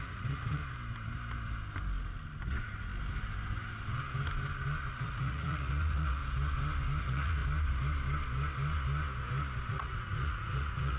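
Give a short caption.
Snowmobile engine running under way.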